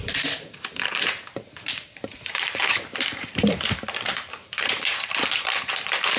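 Plastic packet of gulab jamun mix crinkling and crackling as it is handled and the powder is shaken out into a plastic bowl, with a dull knock about three and a half seconds in.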